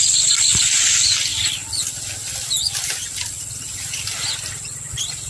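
Outdoor ambience dominated by a steady high-pitched insect drone, with a few faint chirps about one and a half to two and a half seconds in.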